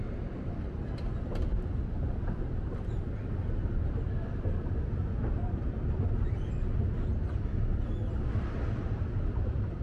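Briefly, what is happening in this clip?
Steady low rumble of a moving escalator being ridden down.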